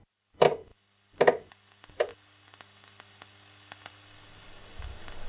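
Three short, sharp taps about three-quarters of a second apart, followed by faint scattered ticks and a low rumble that swells up near the end.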